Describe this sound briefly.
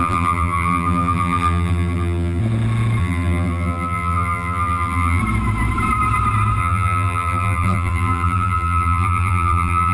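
Pickup truck's engine running hard while its tyres squeal in a wavering tone, as in a burnout.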